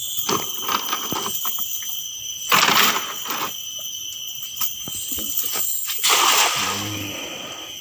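A hand-thrown cast net hitting the water with a sharp splash about two and a half seconds in, followed by a softer rush of noise a few seconds later. Insects keep up a steady high-pitched drone throughout.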